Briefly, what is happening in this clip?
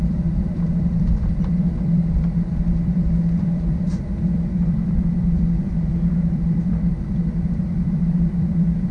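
Cabin noise of a Boeing 737-800 taxiing: the steady low rumble of its CFM56-7B engines at taxi power, with a constant low hum and a faint high whine over it.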